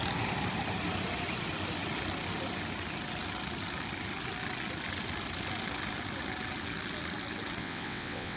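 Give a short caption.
Engines of a field of rental racing karts running on the circuit, many small engines blending into one steady drone that eases off slowly.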